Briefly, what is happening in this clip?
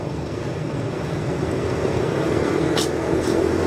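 A passing road vehicle's engine drawing nearer, growing steadily louder, with a couple of light ticks over it.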